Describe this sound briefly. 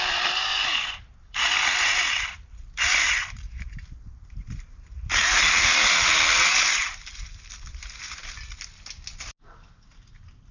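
Saker mini battery-powered electric chainsaw cutting through small shrub branches in five short bursts. Its motor whine rises and falls under load.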